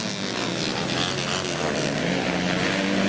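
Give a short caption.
Flat-track racing motorcycles' engines running hard together on the dirt oval, a loud, continuous drone of several engine notes wavering up and down as the riders work the throttle.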